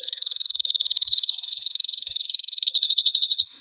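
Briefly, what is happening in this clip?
Yellow domestic canary in breeding condition singing: a short rising chirp.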